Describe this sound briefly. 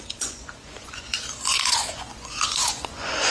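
Biting into and chewing frozen green grapes.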